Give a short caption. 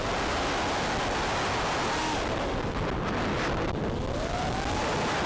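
FPV racing quadcopter's motors whining, their pitch rising and falling as the throttle changes, heard from the onboard camera with heavy wind rush over its microphone. Very loud throughout.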